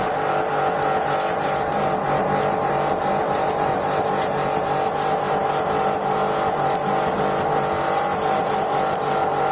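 Pressure washer running, its water jet spraying steadily to blast the remaining investment mould off a lost-wax casting. A steady whine from the pump sits over the hiss of the spray.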